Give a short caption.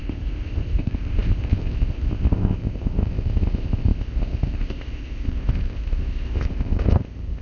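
Mountain bike ridden over a dirt singletrack, heard from a chest-mounted camera: a steady rumble of wind on the microphone and tyres on dirt, with the bike rattling over bumps.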